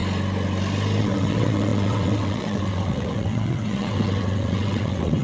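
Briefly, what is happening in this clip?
Diesel engine of a small crawler bulldozer running under changing load as it pushes dirt and rock.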